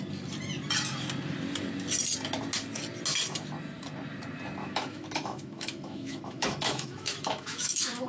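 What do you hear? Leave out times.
Cut pieces of thin sheet steel clanking and clattering as they are handled and stacked: irregular sharp metallic clanks, each with a short ring.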